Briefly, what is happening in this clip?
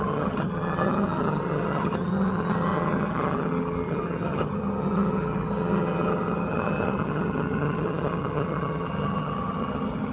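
Ford Fiesta R5 rally car's turbocharged 1.6-litre four-cylinder heard from inside the car.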